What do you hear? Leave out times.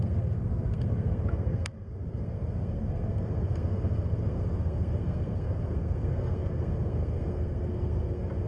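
CSX freight train rolling past: a steady low rumble of the cars running on the rails.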